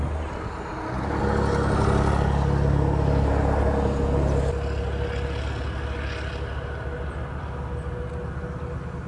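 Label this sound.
vehicle engine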